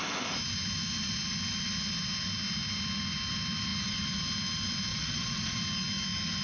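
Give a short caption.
Pilatus PC-24's twin Williams FJ44-4A turbofan engines running on the ground: a steady jet roar with high-pitched whines on top.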